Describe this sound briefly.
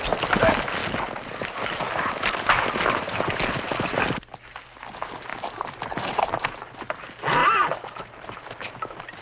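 A group of horses ridden over forest ground.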